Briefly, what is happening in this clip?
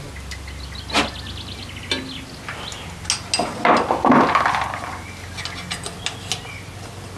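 Scattered small metal clinks and a few sharp knocks as a miniature steam locomotive's fittings are handled.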